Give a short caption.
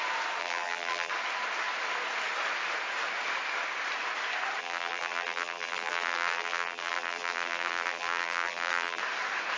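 Large audience applauding steadily.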